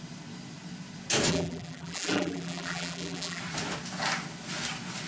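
A door being knocked against: a thud about 1.1 s in, then a louder bang about 1.9 s in that rings on briefly, followed by fainter clicks and rattles.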